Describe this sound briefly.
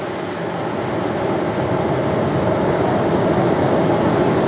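Surf.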